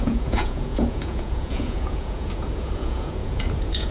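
A series of light clicks and taps from a beer can and a glass beer mug being handled, with the can brought up and tipped toward the mug near the end. The clicks are irregular and spaced out, with a sharper, brighter tap near the end.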